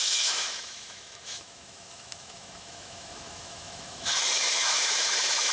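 Live steam hissing through the steam injector of a small wood-fired vertical boiler as its ball valve is opened and closed. The injector has not yet started feeding water. The hiss dies away about half a second in, a light click comes in the quiet gap, and the hiss comes back suddenly near the end.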